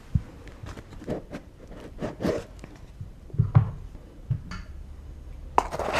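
Light knocks and clicks of objects being handled and set down on a table. About five and a half seconds in comes the crinkling of a small packet's wrapping as it is picked open, close to the microphone.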